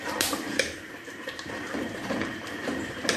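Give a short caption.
Metal ladle stirring thick mustard-greens saag in an aluminium pressure-cooker pot while the saag is thickened with roasted flour over high heat. It scrapes through the greens, with irregular clicks and knocks against the pot's sides.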